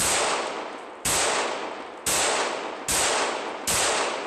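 Glock 17 9mm pistol fired five times in slow succession, about a shot a second, each loud shot trailing off in a long echo.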